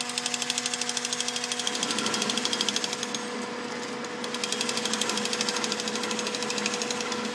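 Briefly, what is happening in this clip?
Skid-steer loader's engine running steadily while its asphalt-milling attachment grinds into the pavement with a harsh, rapid rattle.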